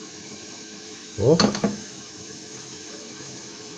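Meat and vegetables sizzling and simmering in a tagine over a gas flame: a steady, soft hiss.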